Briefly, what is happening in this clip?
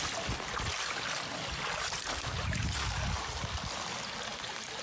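Water pouring off the edge of a plastic gold pan and sloshing in it as a sand concentrate is washed down, with scattered splashes into a shallow creek.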